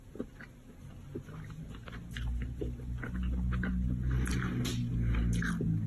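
Close-up chewing of a mouthful of seitan, with small wet mouth clicks and smacks that grow louder toward the end, over a low hum that starts about one and a half seconds in.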